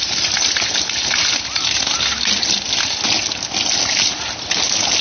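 Water from a hose spraying and splashing over a cow's hide and onto wet ground, an uneven hiss broken by many small splatters.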